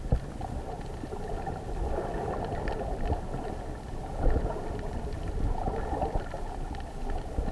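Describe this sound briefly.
Muffled underwater sound heard through a camera housing.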